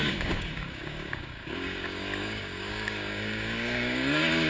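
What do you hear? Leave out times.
Enduro dirt bike engine revving up and down hard, again and again, as the rider accelerates and backs off along a rough forest trail.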